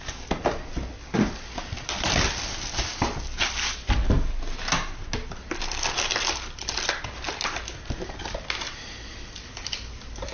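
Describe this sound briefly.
Foil trading-card packs crinkling and rustling as they are pulled from a cardboard hobby box and laid down in rows.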